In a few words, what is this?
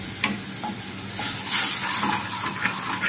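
sizzling pan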